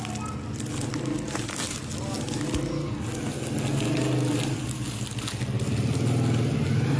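Small motorcycle engine running steadily, growing louder near the end as it approaches. Over it, plastic packaging crinkles and rustles as a parcel is handled.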